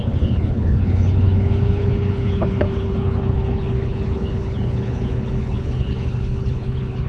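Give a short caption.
Radio-controlled model boat's electric motor whining at a steady pitch.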